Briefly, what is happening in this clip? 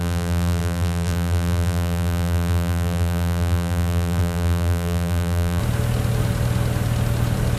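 Steady, low engine drone of a simulated military vehicle from a virtual-reality combat simulation's driving scene, played back over a hall's speakers.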